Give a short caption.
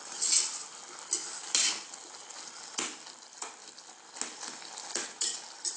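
Steel spoon stirring thick cooked jackfruit and jackfruit seeds in a stainless steel pot, with irregular scrapes and clinks of metal on metal.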